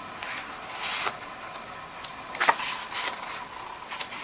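Photobook pages being handled and turned by hand: a few faint paper rustles and soft clicks over quiet room tone.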